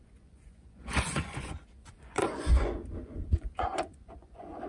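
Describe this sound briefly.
Small clicks and taps with stretches of scraping and rubbing, as tools and small plastic parts are worked on a ship model at a workbench.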